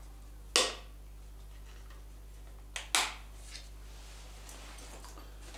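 Small hard items being handled while a bag's contents are shown: a sharp click about a second in, then a quick double click around three seconds in and a faint tick after it, over a steady low hum.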